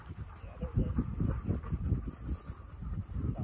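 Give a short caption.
Wind buffeting the microphone in gusts.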